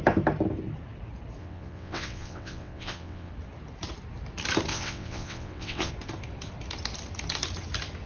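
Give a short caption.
Hands loosening a dusty miller's root ball and pressing it into potting soil among the leaves of a hanging basket: scattered short rustles and soft crumbling of soil.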